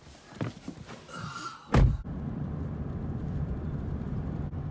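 A few soft knocks, then a pickup truck's cab door slammed shut, loud and sharp, about one and a half seconds in. It gives way to a steady low road and engine rumble inside the cab of the moving truck.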